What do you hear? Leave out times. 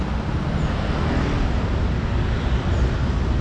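Large tour coach's diesel engine running as it rolls slowly forward, a steady low rumble.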